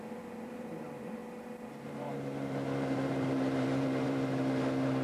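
Small boat's outboard motor running at a steady pitch, growing louder from about one and a half seconds in.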